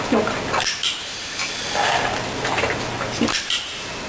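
A dog-training clicker clicking twice, about a second in and again near the end, each sharp click followed at once by a softer second one; the click marks a correct behaviour. Faint small shuffling sounds between the clicks.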